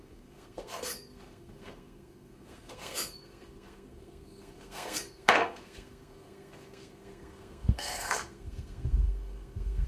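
A kitchen knife slicing the crusts off white bread slices on a wooden cutting board, three short scraping cuts about two seconds apart. Then a sharp clack as the knife is set down on the board. Near the end a spoon scrapes egg-mayonnaise filling and dabs it onto the bread with soft knocks.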